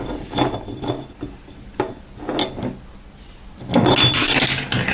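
Stainless-steel mesh strainer and glass jars knocking and clinking against each other and a wooden table as they are handled. Scattered light clicks come first, then a louder cluster of clinks and rattles about three and a half seconds in.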